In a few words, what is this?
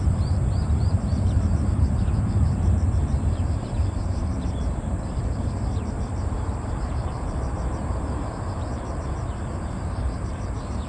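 jet airliner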